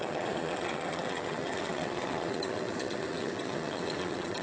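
Vertical column drill machine running at a steady hum, its motor driving the spindle and twist drill bit through a V-belt and step-cone pulleys.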